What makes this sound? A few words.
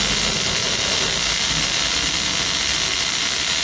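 welding arc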